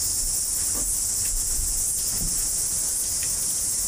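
Steady high-pitched hiss with a few faint soft knocks.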